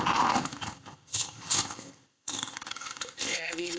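Two Beyblade spinning tops striking each other in a plastic stadium: a sharp hit at the start and loud rattling clashes just after, then scattered clicks and, from about halfway, rapid rattling and scraping as one top loses spin and wobbles.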